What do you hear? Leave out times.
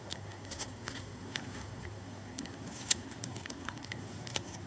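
Fingers folding and creasing a tiny foil-backed Lotte Xylitol gum wrapper: small crinkles and sharp little clicks at irregular intervals, over a steady low hum.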